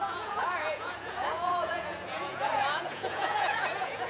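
A group of people chattering, several voices talking over one another with no clear words.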